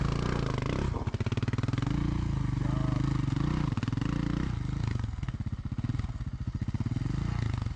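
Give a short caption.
KTM 1090 Adventure's V-twin engine running at low speed over rocky ground, its revs rising and falling again and again as the throttle is worked.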